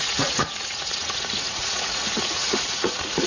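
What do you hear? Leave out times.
Sliced onions sizzling loudly as they hit hot oil in a large steel pot, with a slotted metal ladle knocking and scraping against the pot as they are stirred.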